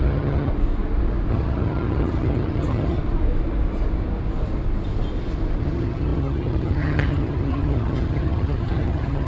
essen, main station, track 11
A female anouncemet, a male passenger voice and the arrival of a train at track 11 of Essen main station. Finally an alarm sound for the departure.
Projekt - Stadtklang//: Hörorte - topographic field recordings and social ambiences
Essen, Germany